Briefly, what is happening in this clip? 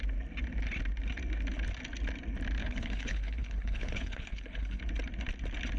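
Wind buffeting an action camera's microphone during a fast downhill mountain bike descent, as a steady low rumble, with constant rattling and knocking from the bike and camera jolting over a rough dirt trail.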